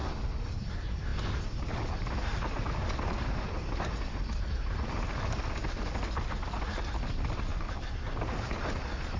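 Downhill mountain bike descending a rough, dry dirt trail: a steady rush of wind on the microphone over tyres on dirt and rock, with the bike's chain and frame rattling constantly over the bumps.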